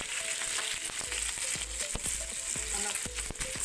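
Peeled hard-boiled eggs frying in hot refined oil in a pan: a steady sizzle with frequent spattering pops.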